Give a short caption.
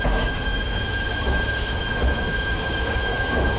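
A Shinano Railway electric train pulling out of the station.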